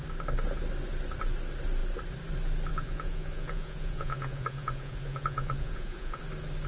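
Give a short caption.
Off-road vehicle engine running at low speed over a rough track, its drone stepping up and down in pitch as the revs change, over a low rumble. Bursts of rapid, light rattling clicks come and go throughout.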